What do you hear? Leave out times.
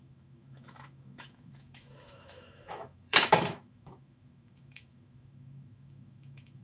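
Small hard plastic blaster parts and shell halves being handled and fitted on a desk: scattered light clicks and rustling.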